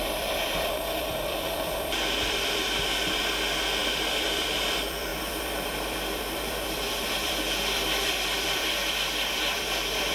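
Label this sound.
gas torch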